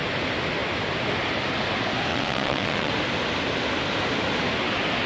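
Fast, swollen mountain river rushing over rocks: a steady, even noise of turbulent water.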